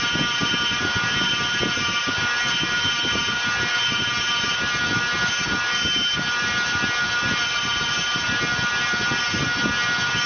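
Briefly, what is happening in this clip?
Fine wire wheel on a Foley 1055 grinder running with a steady motor whine while steel pipe-threader die pins are held against it. The wire scratches the hardened crud and swarf varnish off the dies.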